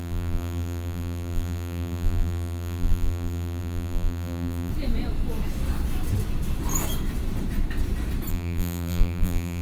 Zhubei City, Hsinchu County - In the compartment
In the compartment, from Liujia Station to Zhuzhong Station, Train message broadcast